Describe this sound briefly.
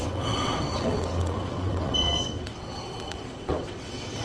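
Inside a 1976 Otis Series 5 hydraulic elevator car.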